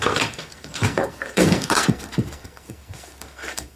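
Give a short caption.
A few light knocks and clicks.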